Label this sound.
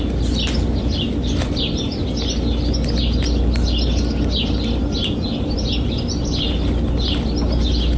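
chirping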